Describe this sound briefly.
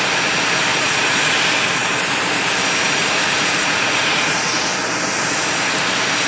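Vacuum cleaner running steadily on carpet.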